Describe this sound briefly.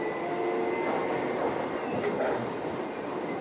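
Keio 7000 series chopper-controlled electric train heard from inside the car.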